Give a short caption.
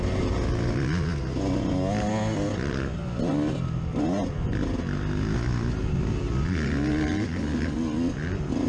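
2005 Kawasaki KX125's single-cylinder two-stroke engine being ridden hard on a motocross track, its pitch rising and falling again and again as the throttle is opened and closed through the turns, heard from the rider's onboard camera.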